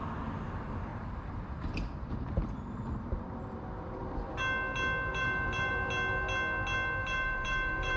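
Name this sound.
crossing bell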